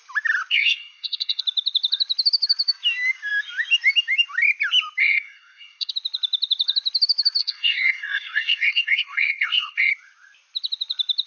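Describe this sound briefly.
Black-tailed white-rumped shama (murai batu) singing in full voice.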